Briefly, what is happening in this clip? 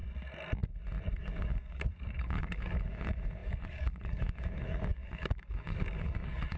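A bicycle ridden over dirt jumps, heard through a camera mounted on its frame: a loud continuous rumble of the knobby tyres on packed dirt and the rattling frame, with frequent knocks from bumps and landings.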